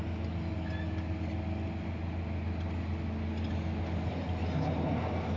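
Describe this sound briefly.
Tracked excavators' diesel engines running on a construction site, with a steady whining tone over them and a few scattered metallic clicks and knocks.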